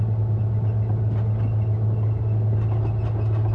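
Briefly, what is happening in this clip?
Komatsu GD655 motor grader's diesel engine running steadily under load while the blade grades gravel back onto the road, with a few brief knocks and rattles.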